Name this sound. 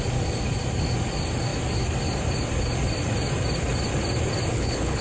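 cricket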